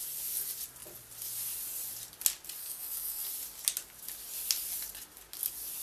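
Plastic gift ribbon rustling and swishing as it is wound around the fingers into bow loops, with a few sharp crinkles.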